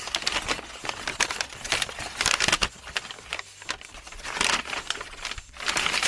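Crumpled kraft packing paper rustling and crinkling as it is pulled out of a cardboard shipping box and shaken open, in several loud surges.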